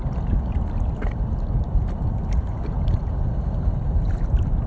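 Low rumble of wind on the microphone, with light splashing as a large redfish is held by the tail at the water's surface.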